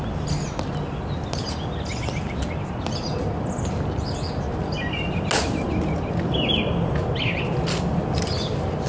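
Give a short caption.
Sharp clicks and snaps from the guards' ceremonial drill.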